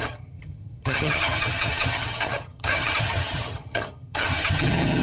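Electric starter cranking a single-cylinder pushrod motorcycle engine (Honda CG type) in several short presses, during a spark test with the plug lead held about half a centimetre from the spark plug; the spark is there, so the ignition is working. On the last press the sound turns into a fast, even beat as the engine catches.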